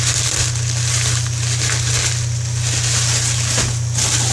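Bubble wrap being handled and pulled off a wrapped item, crinkling and rustling, with sharper crackles about half a second in and again near the end.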